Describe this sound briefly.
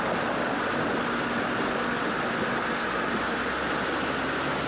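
Steady rush and splash of river water churned up around a Land Rover Defender's wheel as it wades upstream, with the engine running low underneath.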